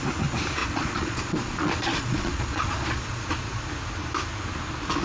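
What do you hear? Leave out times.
Light, irregular clicks and taps of plastic doll packaging being handled as a small accessory is worked free.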